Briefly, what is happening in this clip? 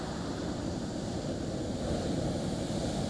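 Ocean surf breaking and washing up a sandy beach, with wind buffeting the microphone.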